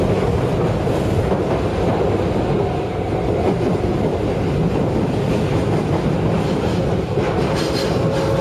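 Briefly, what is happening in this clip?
Osaka Municipal Subway Midosuji Line 21 series train running, heard from inside the car: a steady rumble of wheels on rail with clatter over the rail joints.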